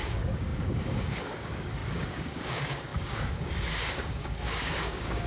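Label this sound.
boat on water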